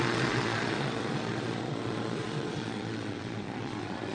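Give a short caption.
Several pit bike engines running together in a race, their pitch rising and falling with throttle.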